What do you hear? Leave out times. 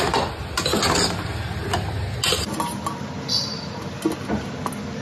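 Steel spoon clinking and scraping against a metal pan and a stainless steel plate as food is scooped out.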